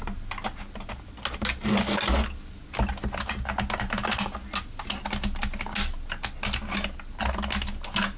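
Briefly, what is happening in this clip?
Wooden parts of an Esc Welt Space Box, a laser-cut plywood puzzle box, clicking, tapping and scraping as they are handled, with pins and sliders being pulled and pushed: a run of light, irregular clicks and knocks.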